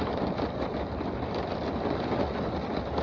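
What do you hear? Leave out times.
Rain falling on a car's windows, heard from inside the car: a steady hiss of rain with scattered sharper taps of individual drops striking the glass.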